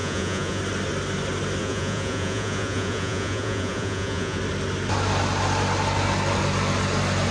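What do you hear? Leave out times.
Tractor-driven threshing machine running steadily under load, a constant mechanical drone.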